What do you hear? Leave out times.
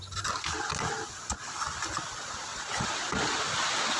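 A knife cutting and prying fresh coconut flesh away from the shell in small pieces. It makes a run of irregular scrapes and sharp clicks as the blade works through the hard flesh and knocks against the wooden board.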